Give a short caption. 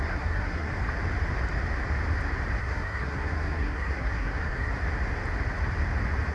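Steady wind noise on an outdoor camera microphone during a snowstorm: an unbroken low rumble under a rushing hiss, with no bird calls standing out.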